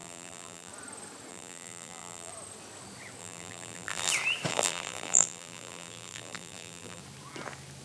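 Footsteps on grass as a person walks past, a string of soft irregular steps in the last few seconds over quiet outdoor background. A brief louder sound with a short high chirp comes about four and a half seconds in.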